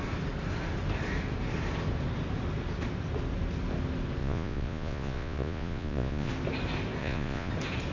Calgary +15 Canterra bridge
sound of the bridge on the +15 walkway
Alberta, Canada